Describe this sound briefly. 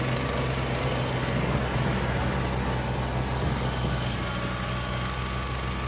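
Kubota BX23S compact tractor's three-cylinder diesel engine running steadily, freshly cold-started in freezing weather and still warming up, as the tractor moves off past the camera.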